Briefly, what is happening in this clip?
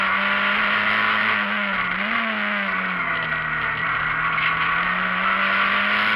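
Rally car engine heard from inside the cabin while driven hard on a stage.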